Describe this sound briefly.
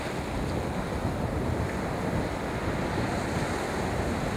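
Storm surf breaking and washing up a pebble beach in strong wind, with wind buffeting the microphone.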